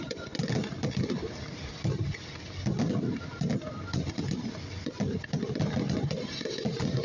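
Fireworks display: a rapid, irregular barrage of bangs from aerial shells bursting, several a second, over a continuous low rumble.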